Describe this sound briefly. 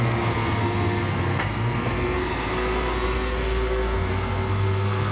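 Road traffic: vehicle engines running steadily.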